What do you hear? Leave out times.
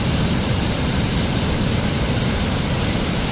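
Waterfall: a steady rush of falling water.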